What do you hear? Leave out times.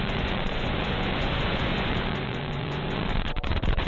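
FPV quadcopter's motors and propellers buzzing in flight, harsh and distorted.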